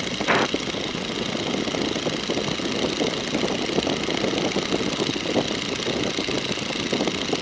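Boeing N2S-3 Stearman's seven-cylinder Continental radial engine and propeller running steadily in flight, heard through a rush of wind on the open airframe. A single short knock about half a second in.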